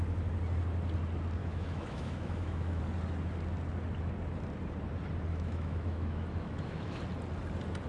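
Wind buffeting the microphone and choppy saltwater washing against a plastic fishing kayak's hull, over a steady low hum.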